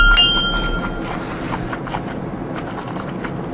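A stemmed whisky nosing glass clinking twice against glass, about a third of a second apart, each clink ringing on for about a second with a clear tone.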